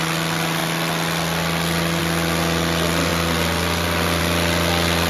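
Tractor diesel engine running steadily at a constant pitch; its deep low tone grows stronger about a second in.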